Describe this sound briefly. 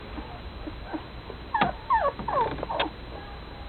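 Newborn Bernese Mountain Dog puppies squeaking and whimpering in short, high, falling cries.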